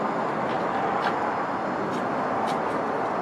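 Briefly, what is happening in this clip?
Steady rushing of an electric heat gun's fan and hot air, softening vinyl lettering so it can be pressed into the tailgate's recessed letters.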